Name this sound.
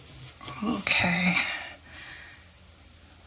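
whisper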